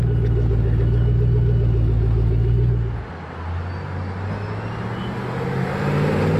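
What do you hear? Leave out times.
Shelby Mustang V8 idling with a steady, deep exhaust note close behind its tailpipes.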